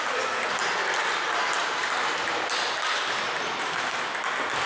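Table tennis balls clicking off bats and tables, several games going at once: irregular sharp clicks over a steady background of echoing hall noise.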